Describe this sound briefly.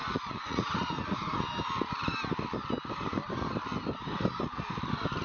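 A large mixed flock of white-naped and hooded cranes calling continuously, many honking and trumpeting calls overlapping into a dense chorus, over a steady low rumble.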